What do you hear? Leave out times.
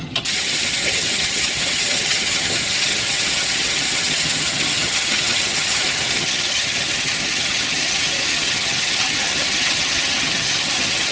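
A low rumble.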